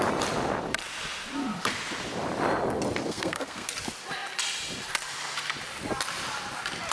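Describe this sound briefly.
Inline skate wheels rolling and scraping on the rink floor, with sharp clacks of hockey sticks and puck hits.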